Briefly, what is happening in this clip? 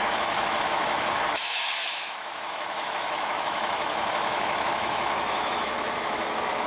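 Fire engine backing up.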